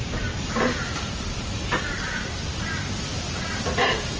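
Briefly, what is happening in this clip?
Eggplant and zucchini slices sizzling on a barbecue grill, with a steady hiss. Metal tongs click sharply and irregularly against the grill grate as slices are turned and lifted off.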